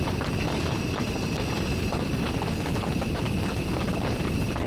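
Rain falling on the tent fabric: a dense, irregular patter of drop taps over a steady low rush.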